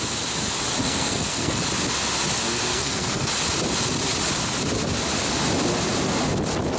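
Strong thunderstorm outflow wind blasting over the microphone in a steady rush of noise, with a few brief knocks near the end.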